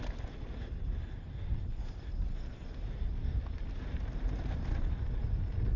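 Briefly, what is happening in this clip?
Downhill mountain bike running fast down a dirt flow trail: wind buffeting the GoPro's microphone over the rolling tyre noise, with occasional knocks as the bike hits bumps.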